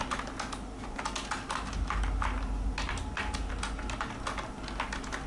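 Typing on a computer keyboard: a run of unevenly spaced keystroke clicks as text is entered into a form field, over a steady low hum.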